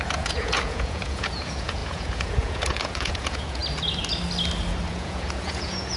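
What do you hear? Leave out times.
Woodland birds singing, several high rapid trilled phrases repeated over a steady low background rumble.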